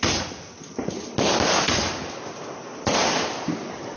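Aerial fireworks bursting: about five sharp bangs at uneven intervals, each with a short fading tail.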